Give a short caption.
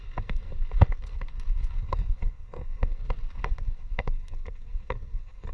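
Mountain bike ridden fast over a rough dirt trail: a steady low rumble of wind and tyres, with a constant irregular stream of rattles and knocks as the bike jolts over bumps.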